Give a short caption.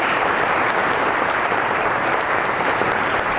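Audience applauding steadily at the close of a talk: a dense, even patter of many hands clapping in a hall.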